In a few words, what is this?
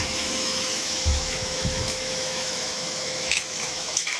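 vacuum cleaner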